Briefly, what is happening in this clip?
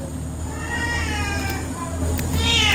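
An animal calling: a few short pitched cries.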